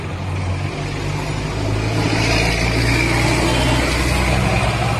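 Motor vehicle engine running, a steady low rumble that grows louder for a few seconds in the middle, with general street noise.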